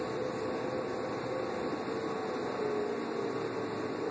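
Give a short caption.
Inside a 2001 New Flyer C40LF transit bus under way: the steady drone of its Doosan CNG engine mixed with road and ventilation noise.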